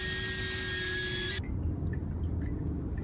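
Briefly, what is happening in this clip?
Electric ducted fans on a self-balancing wooden board running with a high whine, their pitch wavering as the PID controller speeds them up and slows them down to keep the board upright.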